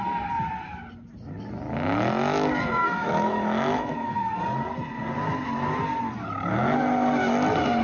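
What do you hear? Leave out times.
Dodge Charger SRT's V8 revving up and down over and over while its spinning rear tyres squeal in a steady high note, drifting in donuts.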